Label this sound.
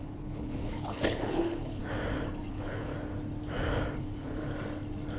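breathing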